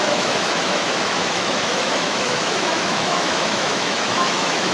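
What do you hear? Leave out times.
Heavy rain pouring onto a flooded street, with water running over the pavement as a steady hiss.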